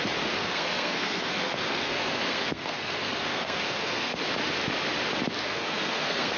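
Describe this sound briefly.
Steady rain hissing down.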